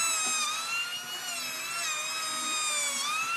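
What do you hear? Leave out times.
Electric hand planer running and cutting along a wooden log slab. Its motor whine dips in pitch again and again as the blades bite under load, and rises between passes.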